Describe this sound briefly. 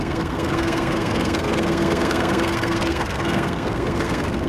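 Passenger train carriage rolling along the track, a steady loud clatter and rush of running noise.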